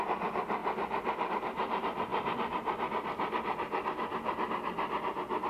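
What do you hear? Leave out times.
Railway locomotive running, a steady fast pulsing that keeps an even pace throughout.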